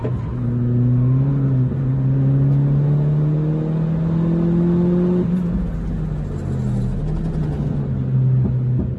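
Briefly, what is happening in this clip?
Mitsubishi Colt Ralliart Version R's turbocharged 1.5-litre 4G15T four-cylinder, with a turbo-back exhaust, heard from inside the cabin while it is driven hard on track.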